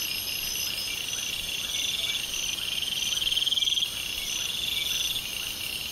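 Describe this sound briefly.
Insects calling, cricket-like.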